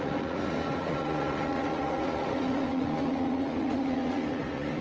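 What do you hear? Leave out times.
Diesel locomotive hauling a freight train of open wagons, its engine running with a steady hum that grows louder as it approaches and passes close by.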